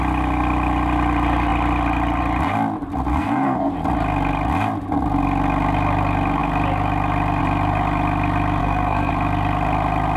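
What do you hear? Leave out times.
BMW M4 GTS's twin-turbo inline-six idling steadily at the exhaust.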